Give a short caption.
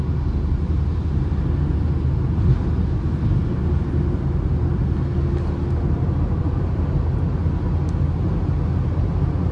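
Cabin noise of a Citroën C3 with a 1.0 three-cylinder engine cruising at highway speed on a wet road: a steady engine drone under tyre and road noise.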